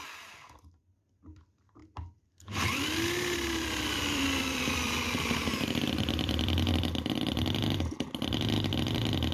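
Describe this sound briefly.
Microcosm R28 45-degree V-twin 4.3 cc petrol model engine starting with the choke off.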